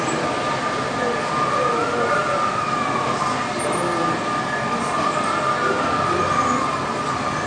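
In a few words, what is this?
siren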